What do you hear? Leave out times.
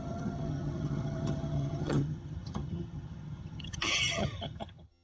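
Window winder crank on a 1959 Mack B-753 truck door being turned by hand: the glass moves in its channel with a steady thin squeak and a few sharp clicks.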